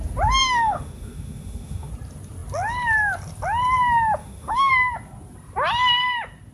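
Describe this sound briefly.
A kitten meowing over and over.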